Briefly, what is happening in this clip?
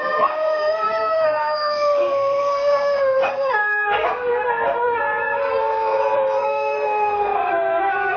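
Two huskies howling together in long, drawn-out howls at two different pitches that overlap and slowly slide.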